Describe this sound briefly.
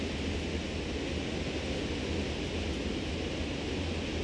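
Steady low drone of a Sea Ray Sundancer's Mercruiser 7.4 inboard engine running at slow cruising speed, under a constant hiss of wind and water.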